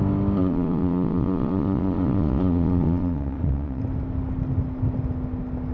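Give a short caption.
BMW R 1250 GS Adventure's boxer-twin engine, heard dull through a backpack.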